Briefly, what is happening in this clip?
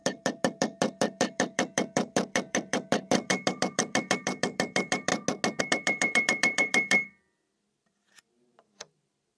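Electric drill spinning a small sanding drum made on a rivet pin, sanding the edge of a wooden board.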